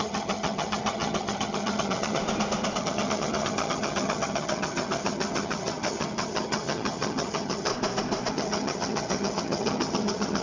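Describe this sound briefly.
Steam traction engine under load pulling a plow: a steady, rapid beat of exhaust chuffs from its stack.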